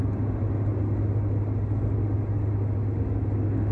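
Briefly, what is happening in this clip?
An old car driving on a rough road: a steady low engine drone with road rumble.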